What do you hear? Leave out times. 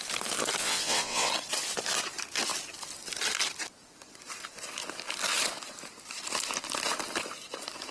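Papery bark of a dead birch being peeled and torn off the log by hand, with a knife working it loose where it sticks.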